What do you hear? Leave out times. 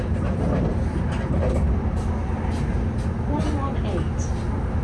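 Inside the upper deck of a London double-decker bus standing still: a steady low engine rumble.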